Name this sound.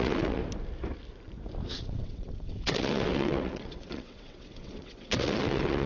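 rifle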